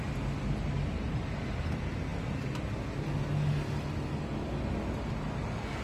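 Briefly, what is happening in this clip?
Steady low mechanical rumble in the background, swelling and easing.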